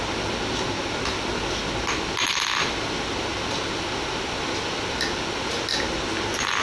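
Light clattering from a child's toy rolling pin and board being handled on a tiled floor: one short rattling clatter about two and a half seconds in, a softer one near the end, and a few faint clicks between.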